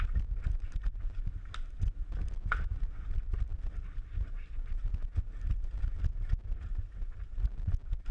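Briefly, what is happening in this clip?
Downhill mountain bike rattling and clattering over rocks and roots at speed, rapid knocks from the wheels, chain and frame, with a heavy wind rumble on the action camera's microphone.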